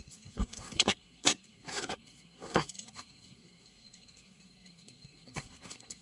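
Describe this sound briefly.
Kitchen knife spreading soft cream over a sponge cake layer.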